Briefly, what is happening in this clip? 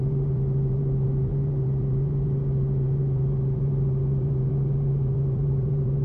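Robinson R44 helicopter's six-cylinder Lycoming piston engine running on the ground before lift-off, a loud, unchanging drone.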